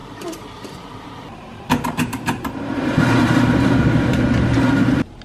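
A few quick clicks, then a small electric motor in a kitchen appliance runs with a steady hum for about two seconds and cuts off suddenly.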